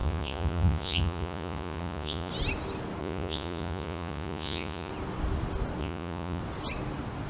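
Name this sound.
songbird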